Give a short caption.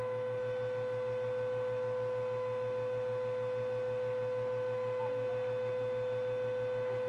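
Canister vacuum cleaner and hair dryer running together at the same time: a steady motor whine over a low, evenly pulsing hum.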